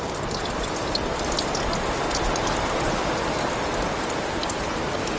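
Cornstarch-dusted rockfish pieces frying in hot vegetable oil in a steel pan, a steady sizzling hiss with scattered small pops.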